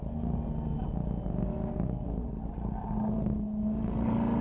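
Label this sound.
car engine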